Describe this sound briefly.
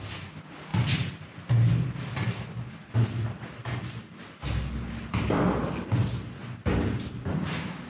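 Footsteps climbing a steel spiral staircase with diamond-plate treads: a run of irregular thuds and clanks.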